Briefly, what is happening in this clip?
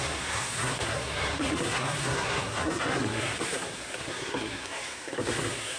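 Boiled beef pieces being stirred with a spatula through a tomato-and-spice masala frying in oil in a kadhai: repeated scraping, sloshing strokes over a steady sizzle.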